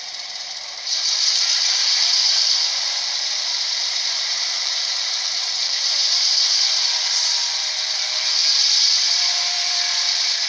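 An ESU sound decoder in an HO-scale Athearn SD9 model plays an EMD 567 diesel engine sound through the model's small speaker, thin and hissy with no bass. It gets suddenly louder about a second in, then swells and eases a few times.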